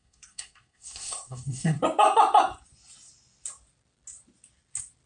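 A man laughing briefly about one and a half seconds in, with faint clicks of cutlery on plates around it.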